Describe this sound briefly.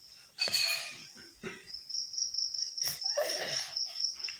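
Small child's soft sobbing breaths and sniffles between bouts of crying.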